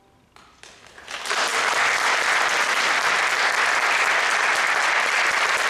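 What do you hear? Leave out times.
The final piano chord dies away into a brief hush.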